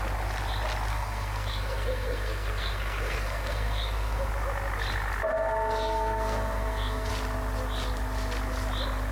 Lazy afternoon 60 km from Warsaw. Tractor, church bells, birds...